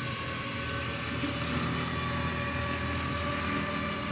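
3D-printed DIY quadcopter's motors and propellers whining steadily in flight: a held tone with a few higher overtones that wavers slightly in pitch.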